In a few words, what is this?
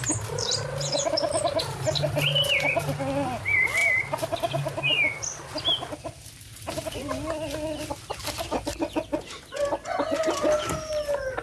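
chicken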